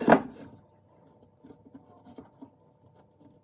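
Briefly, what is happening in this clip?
Plywood panels scraping and knocking against each other as they are pushed into place by hand.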